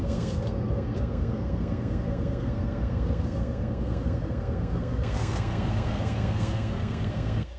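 Steady low rumble with a constant hum. A hissing noise joins about five seconds in, and the sound cuts off suddenly near the end.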